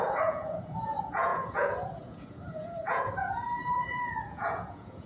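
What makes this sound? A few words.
dog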